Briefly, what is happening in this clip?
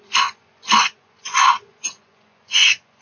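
Two forks pulling apart braised beef chuck roast on a plate.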